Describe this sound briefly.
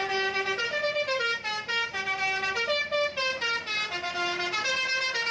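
Telolet horn on an NPM intercity bus playing a quick tune: a run of clear horn notes stepping up and down without a pause.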